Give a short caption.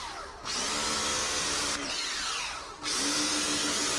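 Ingco 1400W electric pressure washer running with the hiss of its water jet on a car body.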